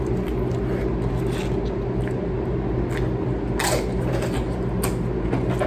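A person eating close to the microphone: soft chewing and biting on a chicken burrito, with two sharper crackles about three and a half and four and a half seconds in, over a steady low room hum.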